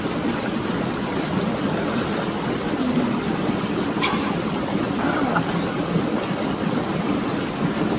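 Steady rushing of a stream running over rocks, with a single brief click about four seconds in.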